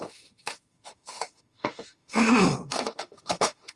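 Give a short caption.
Handling noise: irregular clicks, taps and short scraping rustles as cards, a plastic one-touch holder and a cardboard pack box are picked up, moved and set down on a table.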